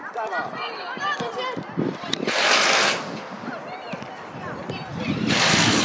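Children calling and shouting to each other during a football match, short high-pitched calls one after another. A brief rushing noise comes about two and a half seconds in and again near the end.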